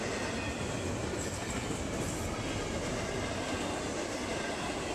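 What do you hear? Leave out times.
Intermodal freight train's loaded container well cars rolling past at speed: a loud, steady rush and rumble of steel wheels on rail.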